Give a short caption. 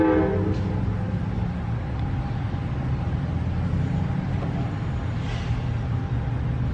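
Amtrak passenger train pulling away, its cars rumbling steadily on the rails.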